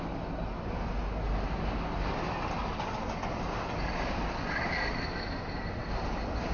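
A CSX freight train of autorack cars rolling steadily past a grade crossing, its wheels running on the rails with a continuous low rumble. A brief faint high ring comes in about five seconds in.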